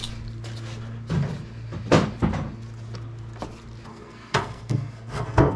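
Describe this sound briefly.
Sheet-metal outer case of a microwave being slid and seated back onto the unit.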